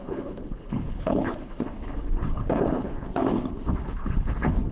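Padel rally: the ball is struck back and forth by padel rackets, a string of sharp hollow pops at uneven spacing, some with ball bounces between them.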